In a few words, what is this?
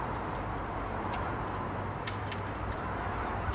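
brake cable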